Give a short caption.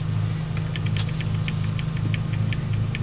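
A steady low hum with scattered, irregular light ticks.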